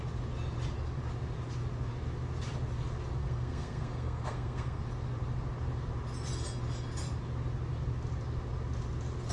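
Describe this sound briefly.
Steady low mechanical hum with scattered light metallic clicks and taps from tools working on the engine mount.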